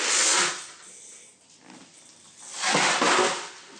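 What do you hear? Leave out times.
An ocean drum tipped and tilted by foot, its beads rushing across the drumhead in three swishes.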